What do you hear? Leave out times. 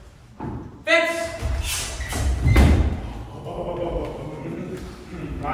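Armoured fencers' bout in a large hall.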